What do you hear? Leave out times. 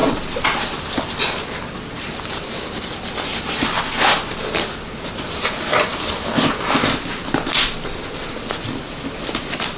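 Soft rustling and scattered light clicks and taps as hands handle a satin pointe shoe and wrap its ribbons around the ankle.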